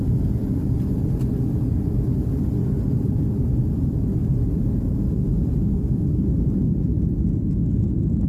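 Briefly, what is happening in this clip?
Steady low rumble inside the passenger cabin of a Southwest Airlines Boeing 737 as it rolls along the ground, its jet engines running.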